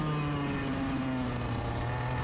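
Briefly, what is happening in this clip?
Direct-drive dirt kart engine heard from on board at full throttle around a dirt track, its revs tied to road speed.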